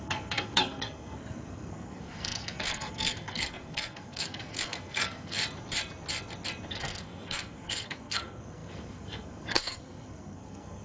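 Hand ratchet clicking as a 13 mm brake caliper mounting bolt is backed out. There are a few clicks at the start, then a long run of quick even clicks at about three or four a second, and a single louder click near the end.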